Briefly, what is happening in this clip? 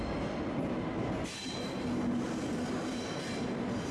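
ICE 1 high-speed train rolling into a station past the platform.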